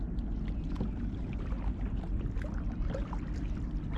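Water lapping and small splashes around a plastic sit-on-top kayak and its paddle, many little ticks of water over a steady low rumble.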